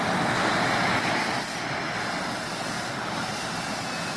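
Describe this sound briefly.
Gas torch flame hissing steadily as it is played over raw steel to bring up blue and brown heat colours, rising a little in loudness now and then as the flame moves.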